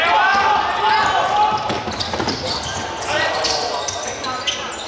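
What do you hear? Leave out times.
A basketball bouncing on a hardwood gym floor during play, under voices calling out almost continuously.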